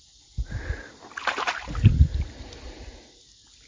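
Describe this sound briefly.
Shallow creek water running with a steady faint hiss.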